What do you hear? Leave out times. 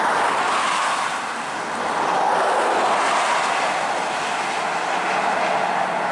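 Light vehicles, a van and a ute towing a boat trailer, passing close on a highway.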